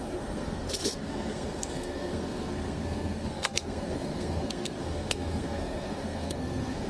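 A few light, scattered clicks and taps from a plastic-bodied smartphone being handled and fitted back together, over a steady low hum.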